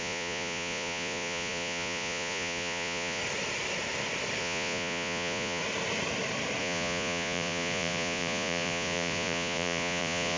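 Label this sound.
firework fountain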